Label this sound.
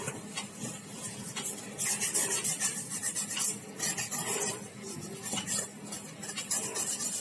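nail file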